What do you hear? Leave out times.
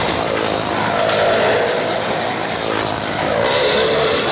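A motorcycle engine running hard as it circles the vertical wall of a wall-of-death drum.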